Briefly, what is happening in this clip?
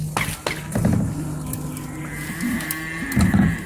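A cow mooing.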